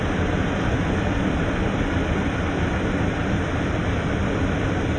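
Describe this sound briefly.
Paddy-to-rice milling machine running steadily: a loud, even mechanical noise with a low hum underneath.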